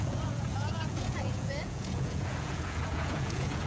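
Jeep engine running steadily at low speed over a rough, rocky track, heard from on board the jeep.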